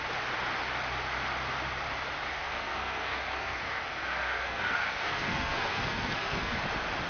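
Shallow surf washing in, a steady rush of small waves, with wind gusting on the microphone in the second half.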